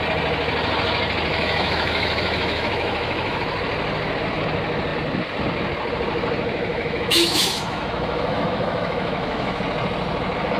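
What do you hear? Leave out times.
Diesel engine of a Ford Cargo crane truck running steadily as the truck creeps forward.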